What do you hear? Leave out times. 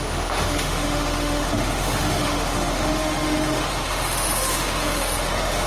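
Iveco side-loader garbage truck running steadily while its automated arm lifts and tips wheelie bins into the hopper.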